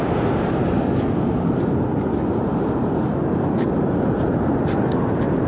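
Steady, loud rumble of sea wind buffeting the microphone, mixed with breaking surf, with a few faint ticks in the middle.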